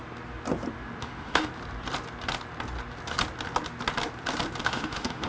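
Hand screwdriver turning a screw into a metal window-mounting bracket: faint, irregular small clicks and scrapes, starting about half a second in.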